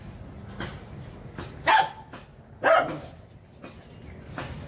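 A dog barking: two loud barks about a second apart, then a third just at the end.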